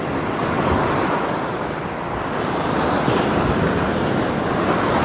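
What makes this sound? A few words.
ocean waves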